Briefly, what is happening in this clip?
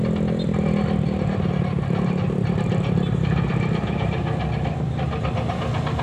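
Motor vehicle engines running nearby, with vehicles passing by.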